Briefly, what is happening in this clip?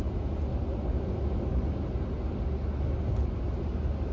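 Steady low rumble of tyres and road noise from a car driving at freeway speed.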